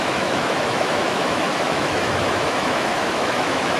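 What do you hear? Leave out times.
Alameda Creek in flood after heavy rain, its high, fast brown water rushing steadily past concrete bridge piers.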